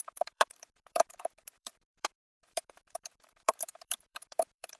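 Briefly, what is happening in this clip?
Computer keyboard typing: faint, quick irregular runs of keystrokes with short pauses between bursts.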